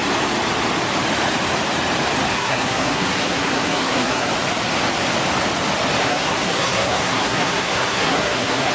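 Loud, steady rushing of whitewater in a river running high with floodwater, churning through fast rapids.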